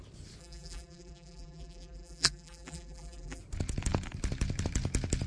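A sharp single click about two and a half seconds in. About four seconds in a small engine comes in, running with a rapid, even putter of about ten beats a second.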